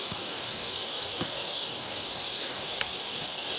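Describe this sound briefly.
A steady high drone of summer insects over open-air ambience. It is broken by a few sharp knocks of a soccer ball being kicked on grass.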